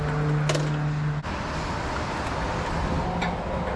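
A small scooter engine idles with a steady hum, then cuts off abruptly about one and a half seconds in, switched off for refuelling; a single click comes shortly before. Near the end, another engine starts up and slowly rises in pitch.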